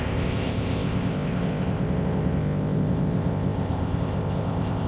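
Piston engine and propeller of a DR107 One Design aerobatic plane running steadily, with air rushing past, heard in the cockpit.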